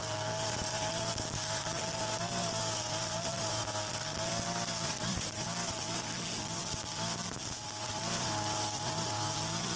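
Mitsubishi brush cutter with a nylon string head running at high revs while cutting grass. Its engine whine wavers up and down in pitch as the load changes, with a hiss from the spinning line over it.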